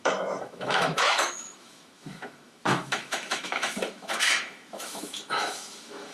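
A door being unlatched and pushed open, with irregular knocks and clattering.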